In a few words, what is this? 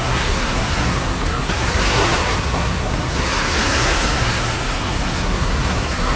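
sea waves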